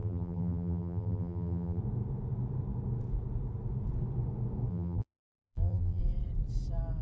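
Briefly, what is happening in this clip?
Steady low rumble of a car's engine and tyres, heard inside the cabin while driving.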